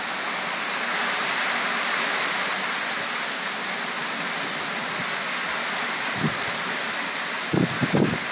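Heavy rain pouring down in a thunderstorm, a steady hiss of rain on a wet street and cars. A few brief low thumps come near the end, the loudest two close together about seven and a half seconds in.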